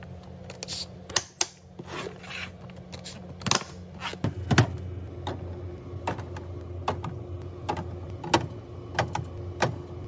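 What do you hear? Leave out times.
Clear plastic containers and drink cans being set down and slid into place, a string of sharp clicks, clinks and knocks.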